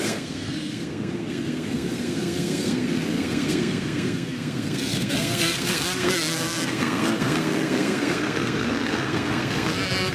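A pack of enduro motorcycles accelerating off the race start together, many engines running at once as one dense din. Individual bikes can be heard revving up and down as they pass close, about halfway through and again near the end.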